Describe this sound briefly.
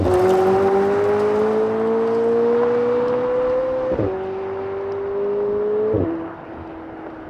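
McLaren 720S twin-turbo V8 through a valved titanium aftermarket exhaust with stock downpipes, accelerating hard through the gears. Its note climbs steadily in each gear and drops sharply at each quick upshift, many times over.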